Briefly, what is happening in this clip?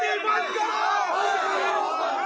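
A crowd of protesters shouting over one another in a loud, continuous clamour of overlapping voices as they jostle with police.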